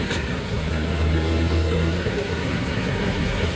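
JMC 2022 light truck's engine running under way, heard from inside the cab. Its low hum builds about a second in and eases a little past the middle.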